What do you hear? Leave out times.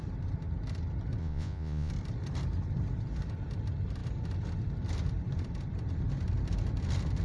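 Car interior noise while driving on a wet, rough road: a steady low rumble of engine and tyres, with irregular sharp taps and knocks, and rain on the windscreen.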